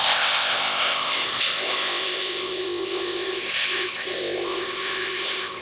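Union Pacific Big Boy steam locomotive and its freight train running close past at speed: a loud, steady rush of exhaust and rolling wheels. A low chime whistle sounds from about a second in, in a long blast, then a short one, then another long one. The noise drops off suddenly just before the end.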